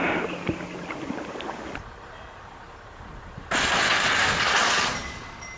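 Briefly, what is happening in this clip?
Noise of a pickup truck wading through a shallow river, which cuts off abruptly.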